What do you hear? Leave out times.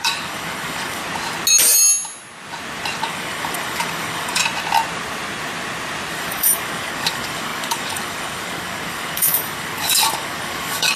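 Small metal clinks and taps at irregular intervals.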